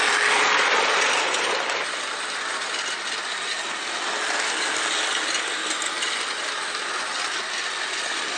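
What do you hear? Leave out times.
Vintage electric toy train running around its track: a steady mechanical clatter of its motor gearing and wheels on the rails.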